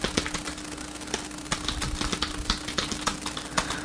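Computer keyboard keys clicking as a short line of text is typed, an irregular run of keystrokes several a second. A faint steady hum lies underneath.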